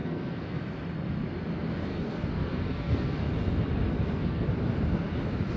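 Heavy diesel mining equipment running, a steady low rumble that grows a little louder about a second in.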